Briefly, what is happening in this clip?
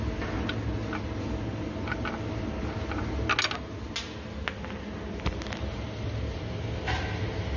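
Steady low mechanical hum, with a few light metallic clicks and knocks as parts of the open differential are handled.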